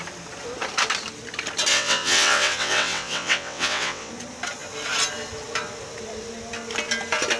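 Clinks, knocks and gritty scrapes of a metal shovel and hot stones being handled while a pachamanca earth oven is layered, busiest in the middle of the stretch.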